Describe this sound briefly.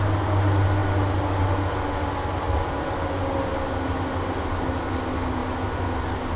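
Airbus A350-900 cabin noise while taxiing, heard from a window seat beside the Rolls-Royce Trent XWB engine at idle.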